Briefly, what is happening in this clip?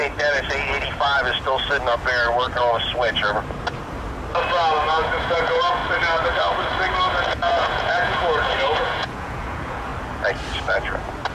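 Railroad radio voice transmissions over a scanner, several in a row that start and stop abruptly, over a low steady background rumble.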